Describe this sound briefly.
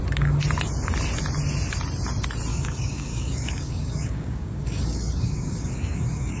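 Aerosol can of Rust-Oleum Metallic spray paint hissing as it is sprayed.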